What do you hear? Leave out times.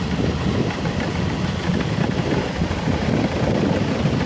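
Engine of a small crawler rice combine harvester running steadily as the machine crawls along.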